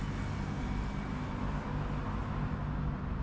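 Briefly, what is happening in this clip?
Street traffic.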